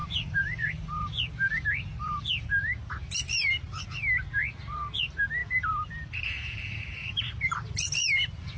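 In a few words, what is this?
songbird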